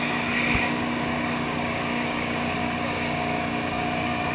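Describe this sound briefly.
V8 engine of a tunnel-hull jet boat running steadily under way, with a constant rushing noise.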